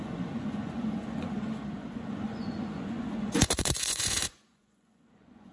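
A steady low hum, then about three and a half seconds in an electric welding arc crackles for about a second as a short tack weld is laid on a steel brace, cutting off abruptly.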